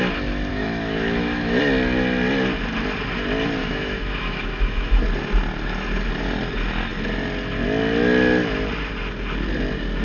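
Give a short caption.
Off-road motorcycle engine revving hard and repeatedly, its pitch climbing and dropping again and again as it is ridden through the gears over rough desert terrain, with a steady low rumble underneath.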